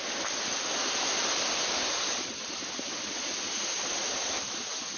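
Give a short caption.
Hurricane-force wind gusting through palm trees, a steady rushing hiss that swells and eases.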